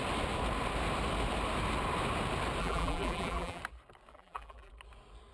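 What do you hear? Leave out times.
Wind buffeting the microphone of a camera on a road bike moving at speed.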